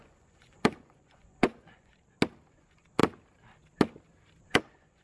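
Small axe head of a folding survival multi-tool chopping a thin branch: a steady run of sharp chops, a little under one a second.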